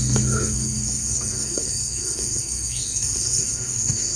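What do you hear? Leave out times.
Crickets and other night insects chirring steadily, a high, unbroken trill.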